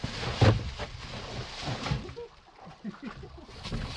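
A hand rummaging in a plastic bag of squid bait packed on ice inside a styrofoam cooler: rustling and crinkling, with one sharp knock about a second in.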